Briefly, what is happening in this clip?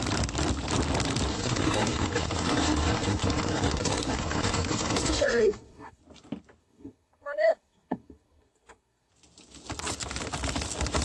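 Steady rushing noise of travel along a gravel road, wind and rolling wheels, in two long stretches that each cut off abruptly.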